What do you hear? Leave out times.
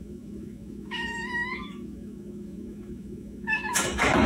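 A domestic cat lands with a soft thud and gives one short meow.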